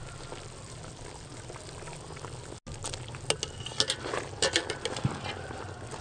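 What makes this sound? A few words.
boiling pot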